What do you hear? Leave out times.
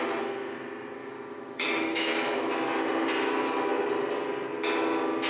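Sustained ringing metallic tones, gong-like, swelling and fading in slow waves.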